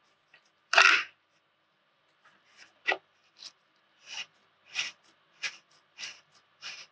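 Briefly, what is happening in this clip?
Plastic clicks and scrapes of a connector being screwed onto the threaded nozzle of a twin-tube polyurea resin cartridge by gloved hands.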